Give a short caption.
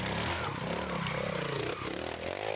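A trials motorcycle's engine revving up and down under load as the bike climbs a rocky slope.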